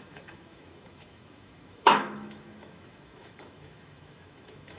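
Half-inch wrench working the hand-wheel nut on a nitrous bottle valve: a few faint light clicks, then one sharp metallic clank with a short ring about two seconds in.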